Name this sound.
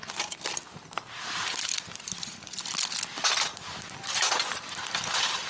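campfire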